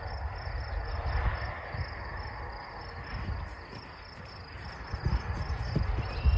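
Insects chirping steadily in a grass field, over a faint low rumble; from about five seconds in, irregular dull low thumps come through.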